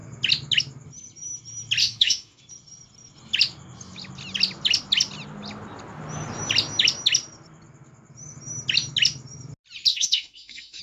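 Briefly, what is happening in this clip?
Bar-winged prinia (ciblek) singing vigorously and without pause: fast runs of sharp, high chirps and trills, repeated in quick bursts.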